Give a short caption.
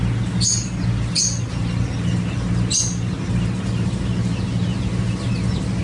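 Peachicks peeping: faint, soft chirps go on throughout.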